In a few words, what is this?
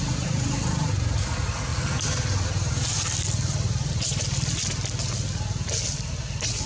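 motor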